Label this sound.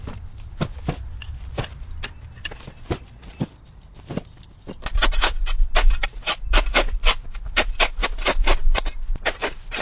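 scraping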